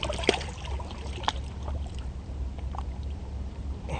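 A hand splashes in the lake as a freshwater drum is released, then water laps against the shoreline rocks in a few scattered small splashes, over a steady low wind rumble on the microphone.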